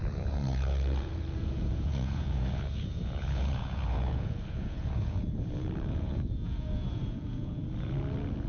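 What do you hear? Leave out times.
Radio-controlled model helicopter flying aerobatics, its rotor and motor running with a pitch that rises and falls over and over.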